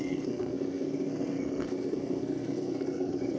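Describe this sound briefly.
Electric motors and geartrains of RC scale crawler trucks whining steadily as the trucks crawl over rocks.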